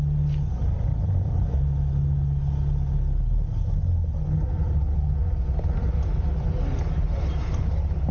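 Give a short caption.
Motor scooter engine running as it rides slowly, a steady low hum, with wind rumble on the microphone.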